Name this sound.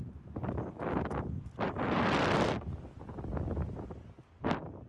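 wind noise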